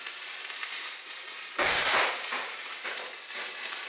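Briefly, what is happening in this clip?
Electric arc welding on a steel bumper: a steady, loud crackle and spatter from the arc.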